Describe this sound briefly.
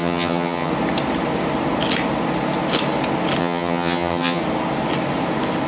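A man chewing jalapeño peppers: scattered crisp crunching and smacking clicks.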